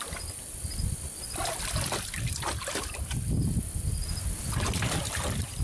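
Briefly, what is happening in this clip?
Border Collie wading in a stock tank of water, sloshing and splashing as it plunges its head and paws in after goldfish, with several sharper splashes.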